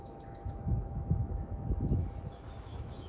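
A bird's fast high trill in the background that stops about half a second in, over wind rumble on the microphone.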